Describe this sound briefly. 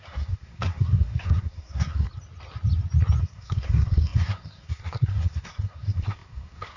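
Footsteps crunching over dry grass and lumpy soil at a walking pace, with irregular low rumbling on the phone's microphone and faint high chirps now and then.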